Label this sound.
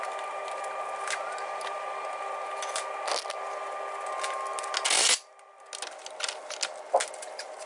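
impact driver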